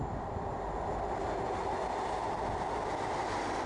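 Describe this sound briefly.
High Speed Train (Class 43 diesel power car with Mk3 coaches) approaching and passing at speed.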